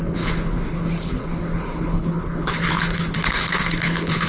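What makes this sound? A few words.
baking paper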